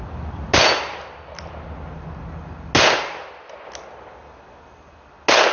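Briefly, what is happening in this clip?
Smith & Wesson 317 .22 LR revolver firing Winchester Super X rounds.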